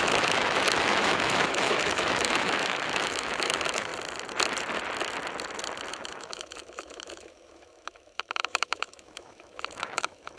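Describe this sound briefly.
Mountain bike rolling fast over a dirt and gravel trail.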